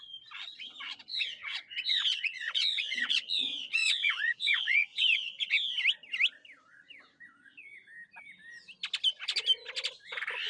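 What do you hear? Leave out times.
Chinese hwamei (Garrulax canorus) singing.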